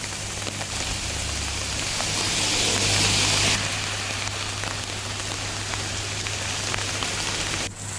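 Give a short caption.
Heavy monsoon rain pouring steadily: a continuous hiss of downpour on trees and a waterlogged road.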